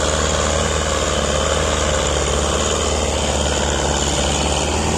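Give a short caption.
Farm tractor's diesel engine running hard under load as it hauls a heavily loaded sugarcane trailer.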